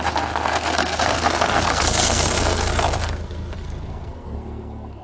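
Blocks of dry instant ramen noodles crunching and crackling under a car tyre, a dense run of snaps that dies away about three seconds in. A low car engine hum runs underneath.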